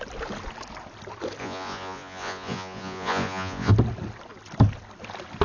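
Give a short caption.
Kayak paddles dipping and splashing in lake water.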